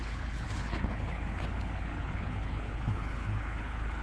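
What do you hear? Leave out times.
Steady low hum with a faint hiss and no distinct events.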